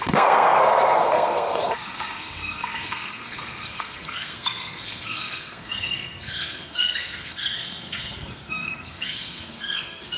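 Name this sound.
gunshot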